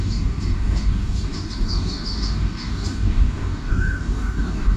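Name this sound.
bird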